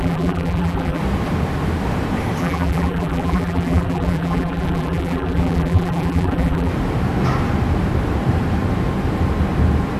Depo Hostivar
tram ride from end stop of nr.7 till end stop of metro Hostivar. January 6 2009